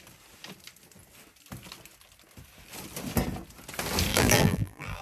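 A person clambering over clutter: scuffing, rustling and knocking of debris underfoot and under hand, scattered at first and then loudest and busiest about two and a half to four and a half seconds in.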